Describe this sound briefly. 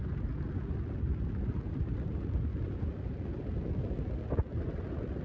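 Wind buffeting the microphone at an open car sunroof, over the low rumble of the car driving slowly.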